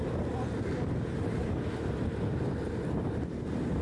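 Motorcycle riding noise: steady wind rush buffeting the microphone over low road and engine rumble.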